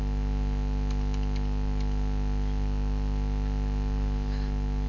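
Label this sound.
mains hum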